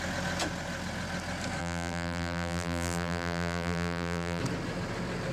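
Large farm tractor's diesel engine idling steadily, with a sharp click about half a second in.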